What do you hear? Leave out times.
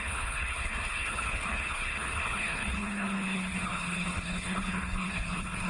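Kawasaki ZX-10R's inline-four engine running at track speed, its pitch rising and falling with the throttle, under heavy wind rush on the fairing-mounted mic.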